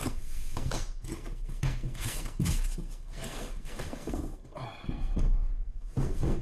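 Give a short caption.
Plastic shrink wrap and packing tape on a cardboard shipping case being slit and torn open, crinkling, with the cardboard flaps scraping and knocking a few times as the box is opened.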